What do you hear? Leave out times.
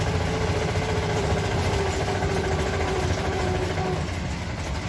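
Yağmur YET 510 patpat's engine running as the vehicle drives, its pitch rising and falling several times as the speed builds and eases.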